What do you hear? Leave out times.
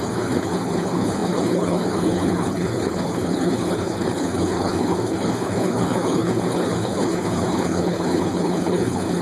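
Steady drone of heavy machinery: a constant low hum under a dense rushing noise.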